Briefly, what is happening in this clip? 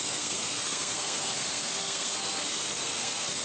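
Waterfall: water rushing steadily down a rocky cascade.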